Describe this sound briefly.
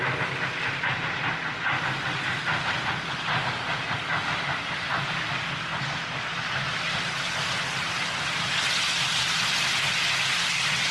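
Steam locomotive running.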